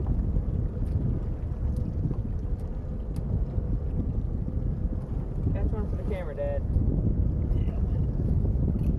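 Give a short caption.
Wind rumbling on the microphone over water washing against a small boat's hull, with a faint steady hum underneath.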